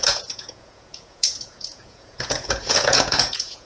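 Plastic pens clicking and clattering against each other as they are handled and picked out of a pen pot: a few sharp clicks in the first two seconds, then a longer run of clatter near the end.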